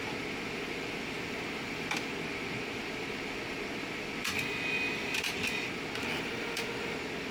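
Epson PP-100II disc publisher's disc-transfer mechanism working over the machine's steady hum: a single click about one and a half seconds in, then a cluster of sharp mechanical clicks from about halfway, with a short motor whine between the first two, as a disc is picked up from the tray.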